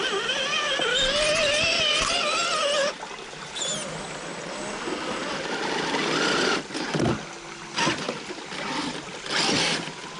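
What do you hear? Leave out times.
Electric motors and gear trains of two RC rock crawlers, a Redcat Gen8 Scout II and a Traxxas TRX-4 Sport, whining in stop-start bursts that rise and fall with the throttle as they crawl over rock.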